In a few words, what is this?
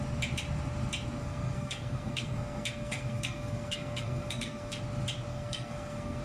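winch ratchet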